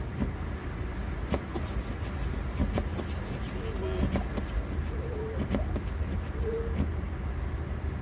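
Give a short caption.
Steady low drone of tyre, road and engine noise heard inside the cabin of an Infiniti Q50 Red Sport 400 cruising on a snow-covered highway.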